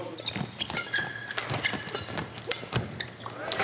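Badminton rally: sharp racket hits on the shuttlecock at irregular intervals, mixed with players' shoes squeaking and tapping on the court floor.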